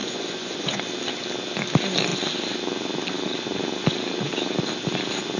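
Cat purring faintly and steadily while an adult cat licks a kitten, with a few short wet licking smacks; the loudest come about one and a half seconds in and again about three and a half seconds in.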